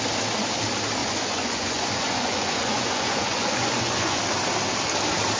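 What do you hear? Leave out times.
Mountain stream water rushing and splashing over boulders in small cascades, a steady close-up rush of water.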